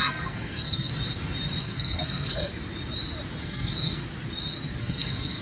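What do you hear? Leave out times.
Crickets chirping at night in a steady, even rhythm of short high chirps, over a low background rumble.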